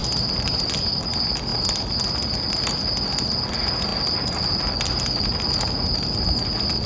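Crickets trilling steadily in one unbroken high-pitched chirr, with faint scattered clicks.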